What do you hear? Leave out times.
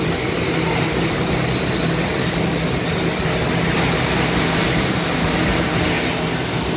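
Aircraft engines running steadily.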